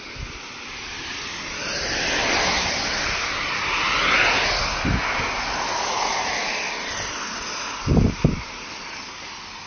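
A passing vehicle: a rushing noise that swells for a few seconds, peaks about midway and fades away. Near the end come two short low thumps.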